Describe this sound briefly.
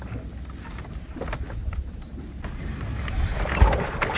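Knocks and thumps of feet and gear on a wooden boat deck.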